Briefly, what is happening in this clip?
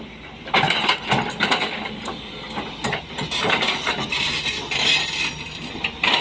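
SANY SY220C hydraulic excavator working rock.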